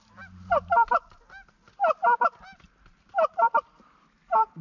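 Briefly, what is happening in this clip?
Goose honks and clucks.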